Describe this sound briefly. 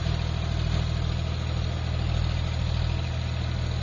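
John Deere 5050D tractor's three-cylinder diesel engine running steadily while driving a Shaktiman rotavator through the soil.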